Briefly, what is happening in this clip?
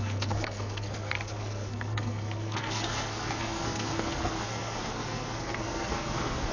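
Off-road vehicle's engine running steadily, heard from inside the cabin, with water and mud splashing and spattering against the body as it drives through a flooded track.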